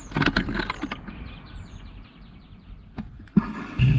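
Handling noise of a camera working its way up inside a hollow sycamore trunk: irregular rustling scrapes and knocks against the bark, with a dull bump about four seconds in.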